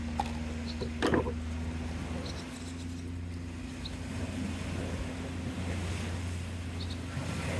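Steady low hum in the background, with one sharp snip of scissors cutting nylon trimmer line about a second in, then light clicks and rustles of the plastic line and spool being handled.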